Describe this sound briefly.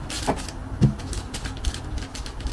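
Wooden rolling pin rolling cookie dough flat under a plastic sheet on a silicone baking mat: rustling with irregular light knocks and clicks as the pin is pushed back and forth.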